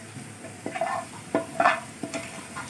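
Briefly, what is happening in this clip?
A metal spoon scraping and knocking against aluminium pans as chicken pieces are scraped into a pot of simmering masala gravy and stirred, the pot ringing with some of the knocks. Under it the gravy sizzles steadily.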